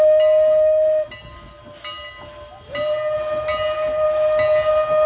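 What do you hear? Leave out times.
Steam locomotive #89, a 2-6-0 mogul, chuffing steadily as it works past.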